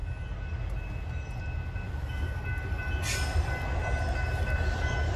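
Norfolk Southern mixed freight train rumbling past a grade crossing: a deep, steady rumble that grows gradually louder, with a steady high ringing tone above it and a few short sharp clanks.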